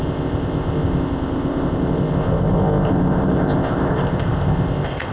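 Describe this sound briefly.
Low, steady drone of a distant engine.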